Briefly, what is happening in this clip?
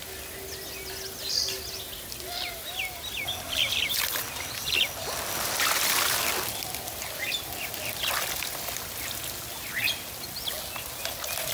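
Muddy ditch water sloshing and splashing as a person wades through it and works in it with his hands.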